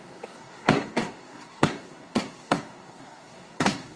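A firefighter's axe chopping into plywood roof sheathing to cut a ventilation hole: about seven sharp strikes at an uneven pace.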